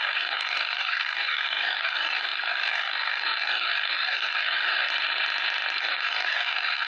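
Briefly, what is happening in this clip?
Transceiver receiving on upper sideband in the 11-metre band, giving a steady hiss of band noise.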